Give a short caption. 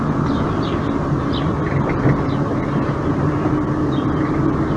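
Vehicle engine running as it drives, a steady low hum with road noise.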